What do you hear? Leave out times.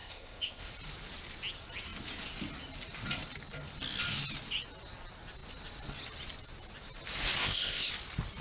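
Insects calling in one steady high-pitched drone.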